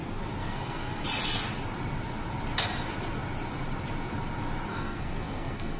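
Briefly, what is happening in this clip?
Hands working the tubing and fittings of a benchtop glass bioreactor.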